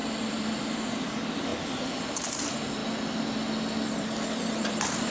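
MIG welding arc crackling and hissing as a tack weld is laid on thin steel plate, over a steady low hum.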